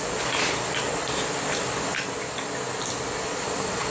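Chewing fried slimy spike-cap mushrooms: soft, irregular mouth clicks about one or two a second over a steady background hiss.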